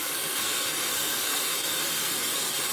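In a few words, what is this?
tire deflating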